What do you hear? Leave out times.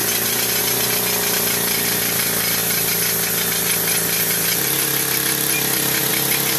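Compressed air hissing.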